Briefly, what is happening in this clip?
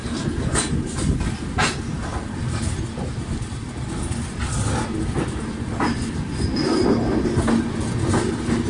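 Passenger train coach rolling over the rails: a steady low rumble of the wheels with irregular sharp clicks as they pass rail joints and points, heard from the open coach doorway.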